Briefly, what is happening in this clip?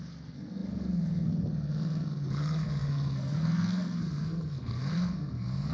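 Off-road buggy's engine revving hard as it is driven over a dirt track, its pitch rising and falling over and over with throttle changes.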